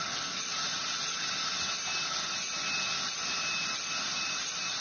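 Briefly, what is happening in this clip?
Large vertical band saw running steadily, its blade ripping a log lengthwise into slabs: a loud, even hiss with a faint regular pulse.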